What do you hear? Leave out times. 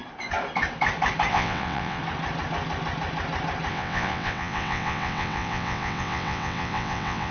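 Diesel engine of a mobile rice-mill vehicle being hand-cranked.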